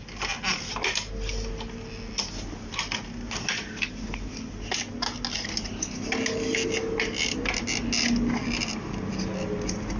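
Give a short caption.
Plastic parts of an Epson DS-1630 scanner's document feeder being handled by hand as its top cover is unclipped and worked loose: scattered light clicks, taps and knocks at an uneven pace, a few of them sharper.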